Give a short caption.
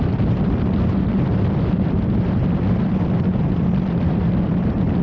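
Kawasaki Ninja sport bike's engine running at a steady cruising speed, with wind rushing over the mic.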